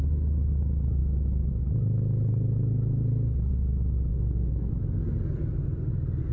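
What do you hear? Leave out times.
Yamaha MT-07's 689 cc parallel-twin engine running as the bike rides through town traffic, the engine note rising and falling with the throttle.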